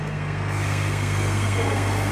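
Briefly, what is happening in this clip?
Assembly-line factory machinery droning steadily, with a strong low hum and a faint high whine.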